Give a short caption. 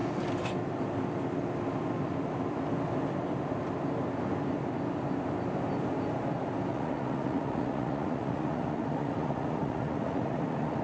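JR West 115 series electric train standing at a platform, its underfloor equipment giving a steady hum with a constant tone.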